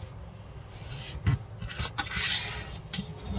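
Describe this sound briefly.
A sheet of printer paper being folded by hand: soft rustling and rubbing as a corner is brought to the center crease and smoothed flat, with a few short crackles of the paper.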